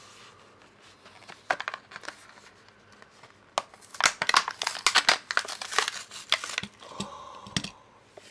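A Hot Wheels blister card being torn open by hand: the cardboard backing rips and the plastic blister crackles. Scattered crackles come first, then a dense run of sharp ripping from about three and a half to six and a half seconds in, and a few light knocks near the end.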